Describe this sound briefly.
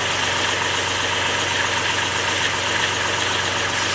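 New Holland TN75DA tractor's diesel engine idling faintly and steadily.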